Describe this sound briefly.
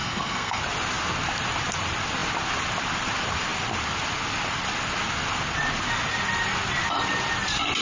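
Fish tinola broth at a rolling boil in a stainless steel wok, bubbling steadily.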